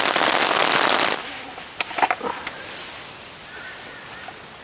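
Rain pattering densely on a nylon tent fly, heard from inside the tent, which cuts off abruptly about a second in, leaving faint outdoor quiet with a few soft ticks.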